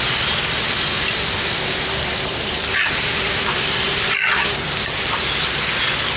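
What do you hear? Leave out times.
Raw mutton frying in a pressure cooker pot with tender tamarind leaves, onions and spices, a steady sizzle as it is stirred in. A few sharp knocks of the ladle against the pot.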